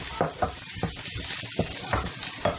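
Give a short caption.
Chopped vegetables sizzling in a nonstick frying pan while a wooden spatula stirs them. The spatula makes irregular taps and scrapes against the pan over a steady frying hiss.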